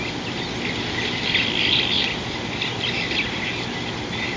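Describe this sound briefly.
Birds calling in scattered bursts of short, high chirps over a steady background hiss.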